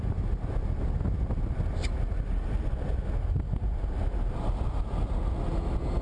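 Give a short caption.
Steady low rumble of a car driving along a highway: engine, tyre and wind noise heard from inside the moving vehicle.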